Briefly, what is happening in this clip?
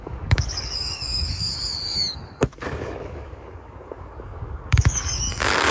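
Mad Ox High Octane 500-gram firework cake firing its shots in sequence.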